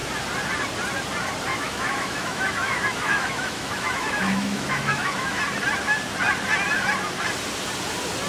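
Waterfowl honking and calling throughout, many birds at once, with a short low two-note sound about four seconds in.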